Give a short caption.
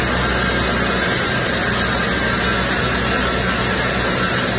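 Welding arc on a large steel pipe joint, a steady hiss, over a constant low machine drone.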